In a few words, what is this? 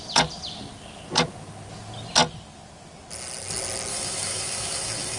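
clock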